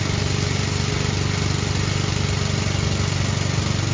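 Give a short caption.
Excavator-mounted hydraulic rock drill (Word Rock Drills EX 120) drilling into rock, its hammering mixed with the steady run of the excavator's engine and hydraulics.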